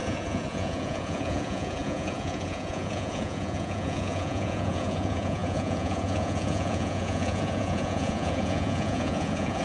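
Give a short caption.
Kubota DC60 combine harvester's diesel engine running steadily as the machine cuts flattened rice.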